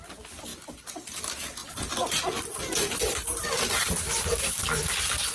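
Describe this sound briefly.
A litter of Labrador retriever puppies nursing.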